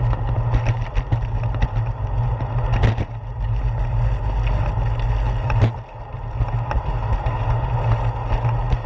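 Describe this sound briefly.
Steady low rumble of wind and ride vibration picked up by a handlebar-mounted GoPro Hero 4 on a moving bicycle.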